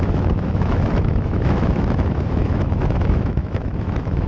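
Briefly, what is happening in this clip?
Wind rushing over the microphone on top of the steady drone of a Harley-Davidson touring motorcycle's V-twin engine cruising at highway speed, with no change in throttle.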